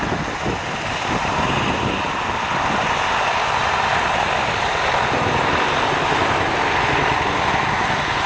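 Bell AH-1 Cobra helicopter flying aerobatics: its two-blade main rotor and turbine engine give a loud, steady, dense noise with a fast, uneven chop underneath.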